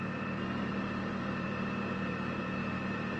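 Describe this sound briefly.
Side-by-side UTV's engine running at a steady pace on the trail, an even drone that holds constant throughout.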